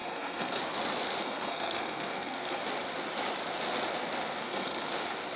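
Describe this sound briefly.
Cabin noise on the upper deck of a Volvo double-decker bus under way.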